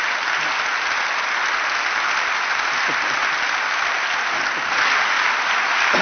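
Audience applauding steadily in a concert hall, growing a little louder about four and a half seconds in.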